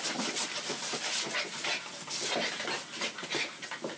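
Norwich terrier puppies panting in quick, irregular breaths while they play, with a sharper, louder sound a little past halfway and another near the end.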